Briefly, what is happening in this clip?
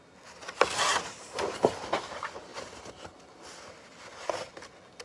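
Pages of a large picture book being turned and handled.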